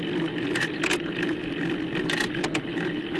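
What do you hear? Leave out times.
Road bike rolling along a tarmac lane: a steady whir of tyres and drivetrain, with frequent short clicks and rattles.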